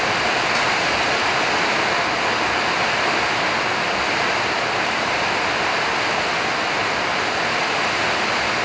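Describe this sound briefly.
A steady, even rushing noise that holds at one level throughout and covers everything else.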